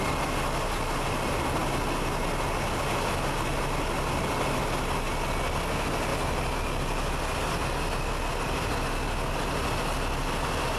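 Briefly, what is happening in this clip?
Steady drone of a ship under way.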